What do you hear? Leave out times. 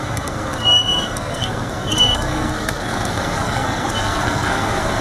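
Heavy diesel engines of a backhoe loader and truck running steadily.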